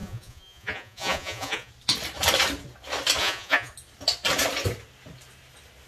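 Rummaging among small objects on a bathroom counter or in a drawer: a string of short clatters and rustles, several a second apart, dying away about a second before the end.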